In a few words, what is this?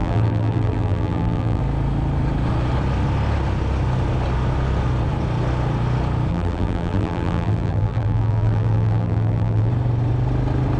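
ATV engine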